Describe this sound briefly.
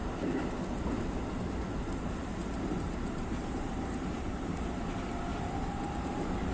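Keikyu electric train running under power.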